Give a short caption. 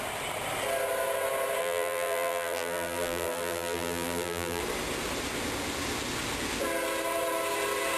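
Diesel freight train horn sounding several long, multi-tone blasts. Between the blasts a double-stack container freight train rolls past with a steady rumble and clattering wheels on the rail joints.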